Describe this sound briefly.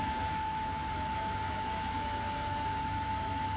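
Truck-mounted road sweeper (Roots sweeper on an Eicher chassis) at work: steady engine rumble under a broad hiss from the spinning side brush and suction, with a steady high whine over it.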